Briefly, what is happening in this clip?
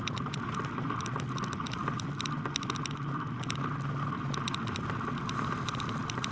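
Bicycle rolling over packed snow: a steady tyre noise with frequent light rattles and clicks from the bike.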